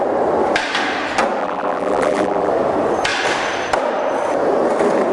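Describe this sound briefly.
Skateboard wheels rolling on a hard, smooth tiled floor, broken by sharp clacks of the board, several of them in pairs.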